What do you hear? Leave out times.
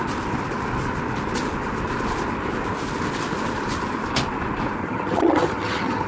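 Handling noise from unpacking a monitor box: a few faint clicks and rustles over a steady low hiss.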